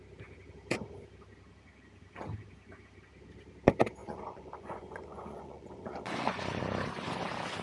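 Handling noise from a small camera worn by a cat: faint rubbing with a few scattered sharp knocks as the cat moves, then a louder steady noise from about six seconds in.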